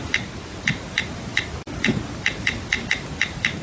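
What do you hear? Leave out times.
Smartphone on-screen keyboard clicks.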